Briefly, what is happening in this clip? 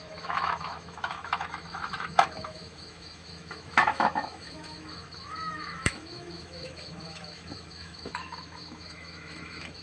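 Crickets trilling steadily, with scattered clinks and knocks from blood cockle shells in a metal wok set over a wood fire, and one sharp click.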